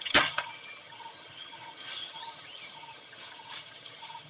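Two sharp cracks close together just after the start, the first very loud. Then a bird calls a short note over and over, a little under twice a second, with a few rising chirps higher up.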